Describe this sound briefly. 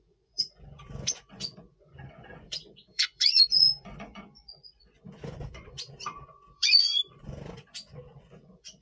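Red siskins calling in breeding mood: a run of short, high chirps with a few quick twittering phrases, among soft knocks and rustles of birds moving about the cage.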